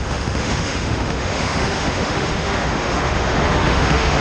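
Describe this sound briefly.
Honda Varadero V-twin motorcycle riding along a gravel road.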